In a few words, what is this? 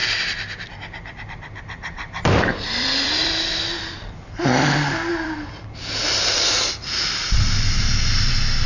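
gunshot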